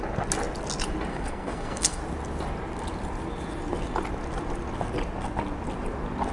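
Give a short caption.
Close-up sound of a person biting into and chewing soft dumplings.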